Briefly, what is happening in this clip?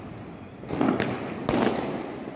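Fireworks exploding.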